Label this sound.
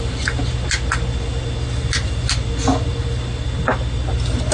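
object handling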